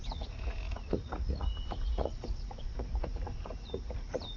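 Small waves lapping and slapping irregularly against a fishing boat's hull, over a low rumble, with a few short bird chirps.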